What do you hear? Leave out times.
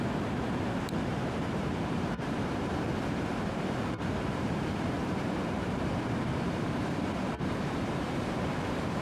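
Waterfall and whitewater rapids rushing steadily through a narrow rock gorge, an even, unbroken water noise. A faint steady tone sits underneath.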